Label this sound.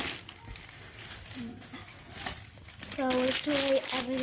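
plastic bag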